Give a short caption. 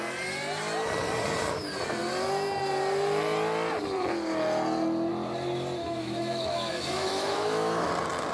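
Racing engines revving hard, their pitch rising and falling again and again.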